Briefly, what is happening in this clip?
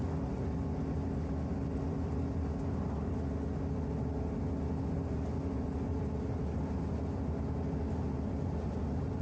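Scania DC09 five-cylinder diesel bus engine heard from inside the passenger saloon, with the ZF automatic gearbox.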